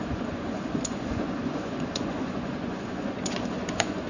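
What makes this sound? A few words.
computer mouse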